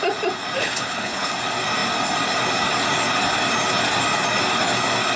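Handheld heat gun blowing steadily over a wooden cutout to dry its fresh coat of paint, a continuous rushing air noise with a motor whine.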